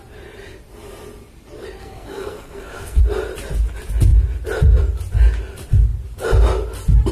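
Frog jumps on a hard floor, done barefoot: from about three seconds in, a dull thud at each landing, about two a second, with heavy breathing between the thuds.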